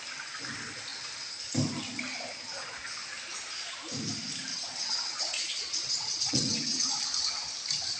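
Water sloshing and trickling around a boat in a cave, with a low surge about every two and a half seconds and faint voices.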